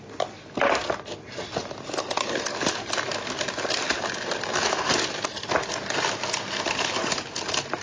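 Baking paper crinkling and rustling as it is pressed and folded into a metal loaf tin, with many small irregular crackles. A single sharp knock about half a second in is the loudest sound.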